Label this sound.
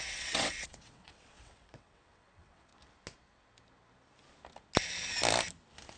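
electric screwdriver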